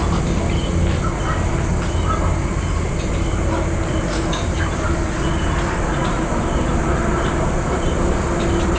Vietnam, Ha Tinh 02/2005 rec. by Cedric Peyronnet
Hà Tĩnh, Vietnam